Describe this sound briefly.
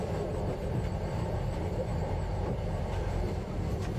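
KTR700 diesel railcar running with a steady engine and wheel rumble.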